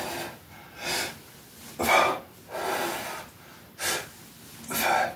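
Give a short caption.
A man's heavy exertion breathing during a set of resistance-band overhead shoulder presses.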